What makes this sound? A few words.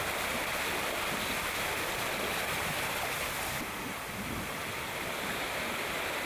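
water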